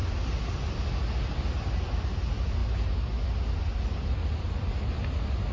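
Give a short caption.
Steady low rumble and rushing noise on board a ferry under way, with no breaks or sudden sounds.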